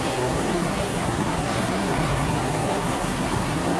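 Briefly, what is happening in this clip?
Steady background hiss at an even level throughout, with no distinct events.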